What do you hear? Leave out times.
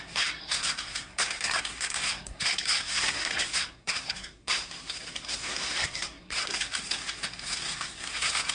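Aluminium foil crinkling and crackling in irregular bursts as it is pressed down to cover a baking pan.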